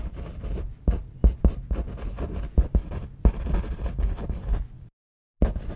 Sound effects > Objects / House appliances
Pencil write fast
Pencil scribbles/draws/writes/strokes fast.
pencil, write, draw